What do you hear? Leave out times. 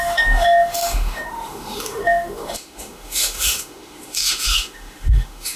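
A small coil whisk beating eggs in a glass bowl, its wires ticking and clinking against the glass in quick, dense strokes.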